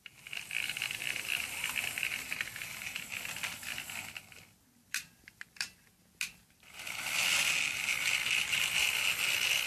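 Bachmann model train locomotive's electric motor and gears whirring as it runs along the track. Midway the whir drops away for about two seconds while a few sharp clicks sound as the wheels pass over a track crossing, then the whir comes back louder.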